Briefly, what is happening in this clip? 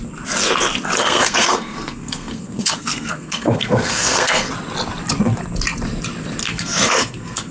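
Two people biting into and chewing juicy yellow watermelon slices close to the microphone.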